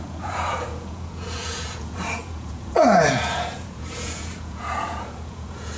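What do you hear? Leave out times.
A man breathing hard and rhythmically through barbell deadlift reps.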